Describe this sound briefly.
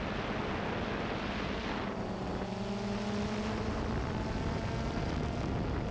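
A drone's electric motors and propellers whining in flight, heard from the onboard camera with wind rushing over its microphone.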